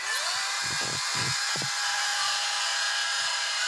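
SKIL battery-powered electric chainsaw spinning up and running, the motor's whine rising in pitch just after the start and then holding steady. A few low thumps come in the first two seconds.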